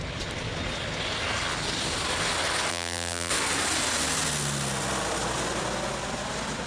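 Convair 580 airtanker's twin Allison turboprop engines and propellers passing low overhead, loud and steady, with the engine pitch falling as the plane goes by.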